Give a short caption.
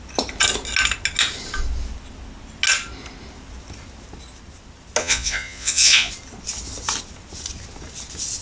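Small metallic clicks, taps and scrapes of new brake pads being worked by hand into a Suzuki GSX-S1000's front brake caliper.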